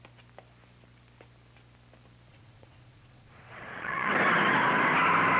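A few faint ticks over a low hum, then about three and a half seconds in the noise of cars driving on a dirt road swells in quickly and holds steady.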